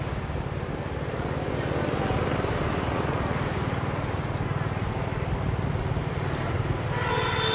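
Steady low rumble from riding a motorbike through city traffic: the bike's engine and road noise, with a fine rapid flutter in it, running evenly for several seconds.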